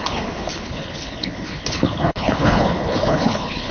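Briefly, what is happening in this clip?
Small knife cutting a tomato on a wooden cutting board, with a few sharp taps of the blade against the board.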